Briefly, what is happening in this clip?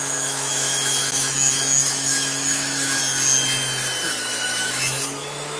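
Table saw running and cutting slots across a bundle of thin wooden strips: a steady motor hum that shifts a little in level as the blade takes each cut.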